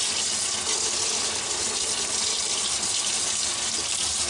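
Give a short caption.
Kitchen tap running into a plastic basin of lettuce in a stainless steel sink, with water splashing as a hand swishes the leaves.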